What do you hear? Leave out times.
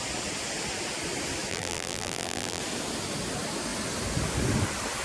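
Marmala Waterfalls plunging onto boulders close by: a steady rush of falling water.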